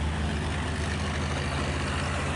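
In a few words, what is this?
truck engine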